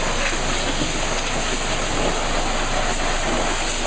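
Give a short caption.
Pressure-washer wand spraying a steady high-pressure jet of water against a car's engine bay, a constant hiss that barely changes in level.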